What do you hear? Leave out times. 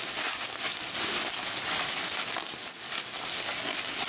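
Plastic bubble wrap being pulled open and handled, a continuous crinkling rustle dense with small sharp crackles.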